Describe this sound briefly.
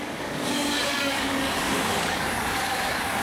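Electric passenger trains running past at speed, several passages cut one after another: coaches rolling by with wheels clattering over the rails.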